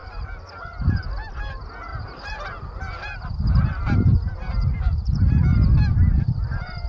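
A flock of flying geese honking, many short calls overlapping one after another, with low rumbling on the microphone through the middle.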